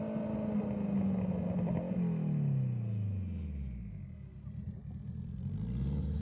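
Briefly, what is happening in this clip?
Car engine under hard acceleration, heard from inside the cabin: the revs sag.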